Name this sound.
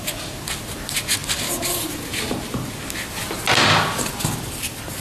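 watch strap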